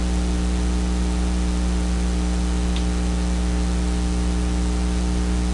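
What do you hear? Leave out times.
Steady electrical hum with its overtones under a constant hiss, with no other sound.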